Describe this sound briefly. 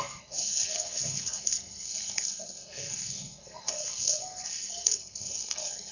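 Hands squishing and kneading a wet mixture of grated beetroot and vegetables in batter in a steel bowl, in soft repeated squelches.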